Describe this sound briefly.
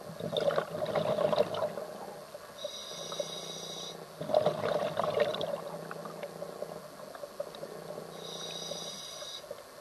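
Scuba diver breathing through a regulator underwater.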